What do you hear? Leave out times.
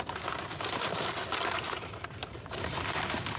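Food packaging crinkling and rustling in someone's hands, in uneven bursts, as he struggles to open it.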